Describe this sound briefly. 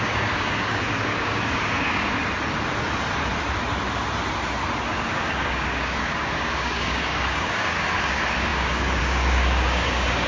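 Steady noise of jet airliners taxiing at idle power, mixed with road traffic.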